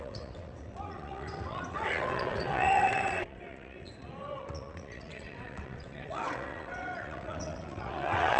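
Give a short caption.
Indoor volleyball match in a large hall: players and spectators calling out and cheering, with thuds of the volleyball being bounced and struck.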